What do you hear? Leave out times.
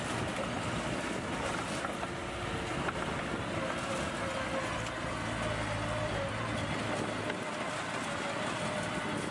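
Heavy diesel engine of an earthmoving machine running steadily under load.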